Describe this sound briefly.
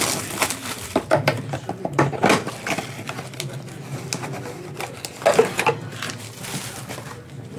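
Trading-card packaging being opened by hand: a cardboard hobby box and a foil card pack crinkling and tearing in short bursts, with a few sharp clicks. The crinkling is thickest late on, as the foil pack is ripped open.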